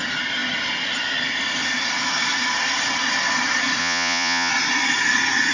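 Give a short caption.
Glass-jar filling and capping line running: conveyor chains carrying filled jars into a capping machine, a steady dense clatter and hiss.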